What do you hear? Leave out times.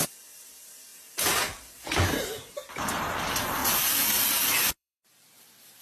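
A jet of water hitting window glass.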